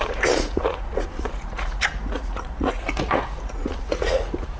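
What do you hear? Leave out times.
Close-miked eating sounds: biting and chewing a tough, rubbery piece of sesame-sauce-coated skin, with many sharp wet clicks and smacks. Gloved hands tear the piece apart.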